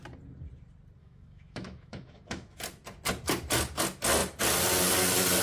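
A run of sharp clicks that come faster over about three seconds. Then a cordless power tool's motor starts whirring steadily about four and a half seconds in; it is the loudest sound.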